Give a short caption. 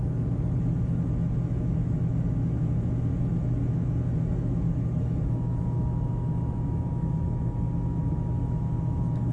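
Goodman gas furnace running: a steady low mechanical hum with a few faint steady whine tones above it.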